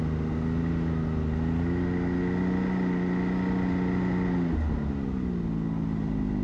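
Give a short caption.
Can-Am Maverick X3 side-by-side's engine under throttle.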